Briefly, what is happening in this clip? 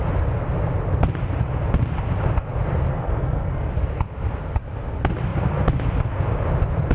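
Fireworks display: aerial shells bursting one after another at irregular intervals, sharp bangs over a continuous low rumble.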